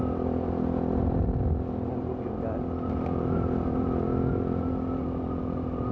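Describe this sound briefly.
Motorcycle engine running steadily at cruising speed, with heavy wind rumble on the microphone.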